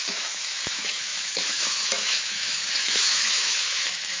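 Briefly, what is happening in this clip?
Chicken pieces sizzling in a metal kadai over a wood fire, with a metal spatula scraping and stirring through them in irregular strokes.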